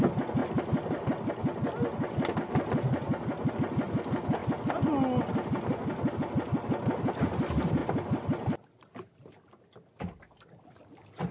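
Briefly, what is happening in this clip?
Small engine of an outrigger fishing banca being started: first irregular knocks and handling noises.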